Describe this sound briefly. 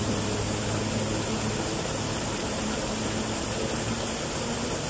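Small waterfall of two thin streams splashing into a shallow rock pool: a steady, even rush of falling water.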